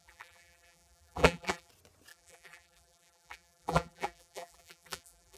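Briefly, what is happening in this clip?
Stampin' Up Envelope Punch Board's corner-rounder punch snapping through cardstock.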